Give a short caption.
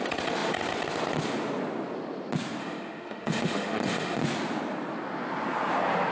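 Aerial fireworks show: shells bursting with sharp bangs and fast runs of crackling, coming in clusters with short lulls between them.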